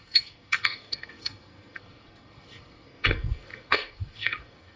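Hoe chopping into soil among dry bamboo leaves while digging for bamboo whip shoots: a string of sharp strikes and crunches, with the heaviest thud about three seconds in.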